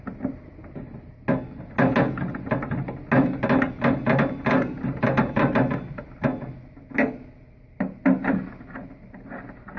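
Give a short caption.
Rapid, irregular clicking, tapping and rattling of an 11/32 nut driver and hands working against the steel panel of a Revolation Delta tempering machine as the nuts holding the control card are tightened. The clicks come in dense clusters with short lulls in between.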